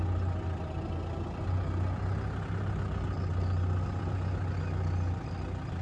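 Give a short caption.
Kubota M6040SU tractor's four-cylinder diesel engine running steadily as the tractor is driven, its low note holding throughout with small shifts in engine speed.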